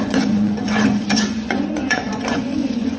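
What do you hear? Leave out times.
A spatula stirring and scraping in a pan, with irregular taps against the pan over the light sizzle of food frying in oil. A steady low hum runs underneath.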